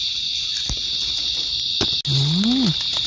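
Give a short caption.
Steady high-pitched drone of forest insects, with a couple of small clicks as a knife trims a mushroom's stem.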